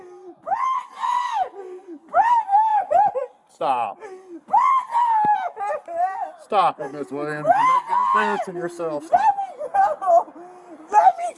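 A woman screaming and shouting in repeated high-pitched cries of distress as she is held down and restrained.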